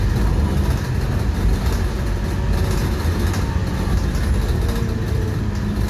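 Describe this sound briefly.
Single-decker bus's diesel engine and drivetrain heard from inside the saloon while driving, with tyre hiss from the wet road.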